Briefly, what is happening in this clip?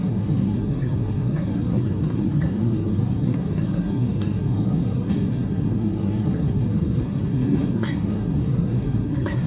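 Metal spoons and forks clinking now and then against ceramic plates as people eat, over a steady low hum.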